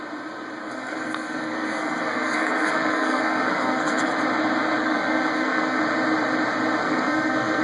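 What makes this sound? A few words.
computer fan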